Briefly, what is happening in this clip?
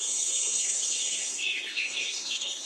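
Songbirds singing and calling throughout, with overlapping chirps, quick high trills and whistled rising and falling notes, over a faint outdoor hiss.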